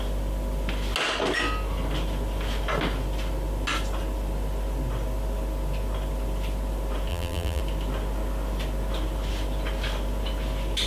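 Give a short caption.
Metal tongs and cookware clinking and clattering now and then, about eight separate knocks spread across the stretch, over a steady low hum as steak is served onto a plate.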